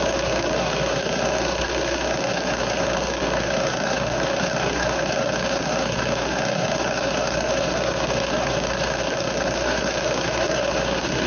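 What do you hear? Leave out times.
A small engine-driven water pump running steadily with a rapid, hard engine beat.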